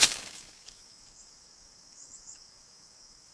Tree, leaves, shaking, rhythms, hitting, drumming, field, summer day, NOTL, 10
Various sounds from tree branches (2010). Sony M10.
branches, leaves